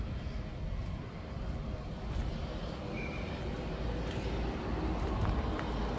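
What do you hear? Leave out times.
Steady outdoor background noise, mostly a low rumble, with a few faint ticks.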